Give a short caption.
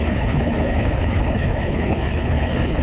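BMW R 1250 GS Adventure Rally being ridden at a steady pace: its 1254 cc boxer-twin engine running evenly under a steady rush of wind and road noise.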